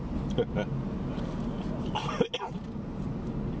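A man coughing and clearing his throat, with one sharp cough about halfway through, as powdery chicken seasoning catches in his throat.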